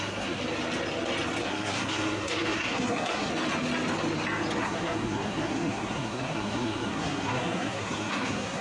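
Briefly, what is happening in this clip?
HAMM tandem road roller's diesel engine running steadily as the roller drives slowly over loose gravel. Scattered crunches and clicks come through the engine sound.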